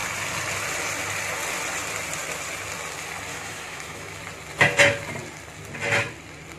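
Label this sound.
sizzling pan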